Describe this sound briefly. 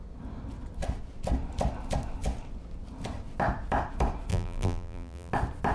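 Kitchen knife chopping chives on a wooden cutting board.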